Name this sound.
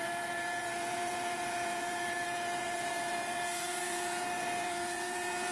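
vacuum cleaner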